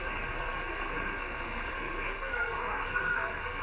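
Steady hiss from a six-metre single-sideband receiver, with a weak voice barely showing through it: the tropospheric signal has faded down into the noise (QSB).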